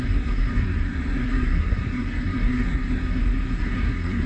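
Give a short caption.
A radio-controlled model airplane's motor and propeller drone at a constant steady pitch in cruise, heard from its onboard camera with heavy wind rush over the microphone.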